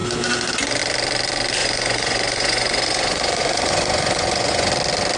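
A machine running steadily with a fast, even rattle.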